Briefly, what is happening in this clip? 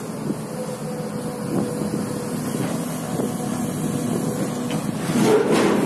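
Diesel engine of a SANY long-reach excavator running steadily with an even hum.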